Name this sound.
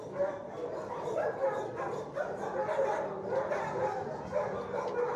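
dogs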